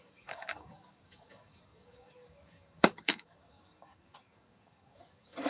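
A metal spoon scraping seeds out of a halved ripe papaya. About three seconds in come two sharp taps as the spoon knocks seeds off onto a plastic dish, and near the end there is another scrape and a soft thud as the spoon digs back into the fruit.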